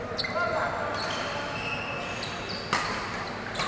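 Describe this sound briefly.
Badminton rally: several sharp smacks of rackets striking the shuttlecock, spaced irregularly, with short high squeaks of shoes on the court mat between them, in an echoing sports hall.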